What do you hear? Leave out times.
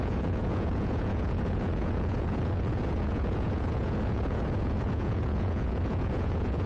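Zenith CH701 light aircraft's engine and propeller running steadily in flight, a constant loud drone with steady low tones and wind noise, heard from inside the open-framed cockpit.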